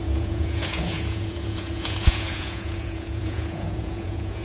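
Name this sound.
frying food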